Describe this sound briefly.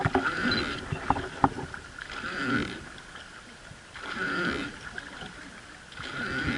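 Oar of a wooden river boat being rowed.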